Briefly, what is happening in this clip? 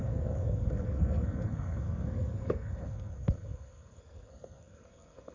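Steady high insect drone.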